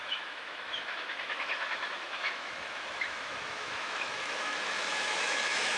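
Electric freight train of empty flat wagons approaching and passing. The running noise swells steadily, wheels clack over rail joints and points, and a faint high wheel squeal builds near the end as the wagons roll through the curve.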